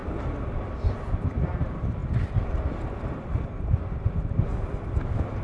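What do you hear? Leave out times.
Wind buffeting the microphone: a loud, uneven low rumble that surges and dips.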